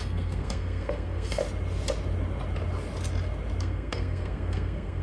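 Tack-welding a slit in a car's metal tail section: about ten short, sharp ticks at uneven intervals as each tack arc strikes, over a low steady hum.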